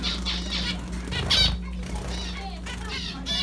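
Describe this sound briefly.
A fledgling finch begging for food.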